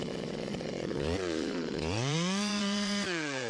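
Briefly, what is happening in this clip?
Two-stroke top-handle chainsaw being revved up and down repeatedly.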